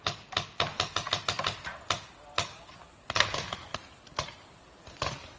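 Paintball markers firing: sharp pops in irregular runs, up to several a second, densest about a second in and again around three seconds in, from more than one marker.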